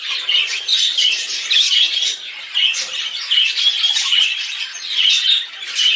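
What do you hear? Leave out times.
Budgerigars chattering and warbling without a break, a dense stream of rapid chirps and squawks.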